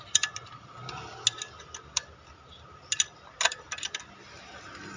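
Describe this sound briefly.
Steel wrench clicking and tapping on the nuts and studs of a new water pump's hub flange as the nuts are worked, in sharp, irregular clicks.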